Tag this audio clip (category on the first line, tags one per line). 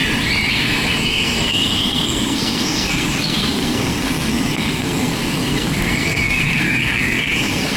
Soundscapes > Nature
phenological-recording
nature
modified-soundscape
sound-installation
soundscape
raspberry-pi
Dendrophone
alice-holt-forest
natural-soundscape
data-to-sound
artistic-intervention
field-recording
weather-data